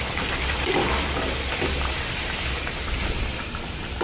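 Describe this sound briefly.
Fried dal vadas being set down one by one on a paper towel over a plastic plate: faint, scattered soft taps and paper rustles at irregular times over a low background hiss.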